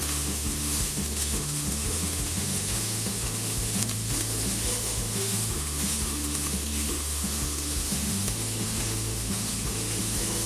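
Shredded cooked chicken sizzling steadily in a hot non-stick frying pan while a silicone spatula stirs and turns it.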